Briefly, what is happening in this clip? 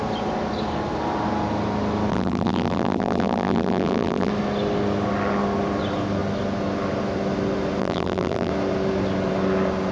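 A steady engine drone with a low hum throughout.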